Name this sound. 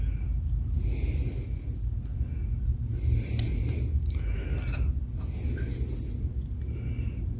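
breathing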